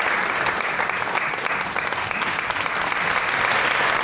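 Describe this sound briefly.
Large audience applauding, a long, steady round of clapping.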